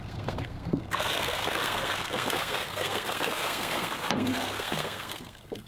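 A hooked lingcod thrashing at the surface beside the boat as it is gaffed: heavy splashing that starts about half a second in and lasts about three seconds.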